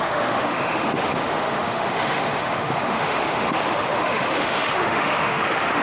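Floodwater from an overflowing stream rushing steadily along a flooded lane, with a couple of faint knocks.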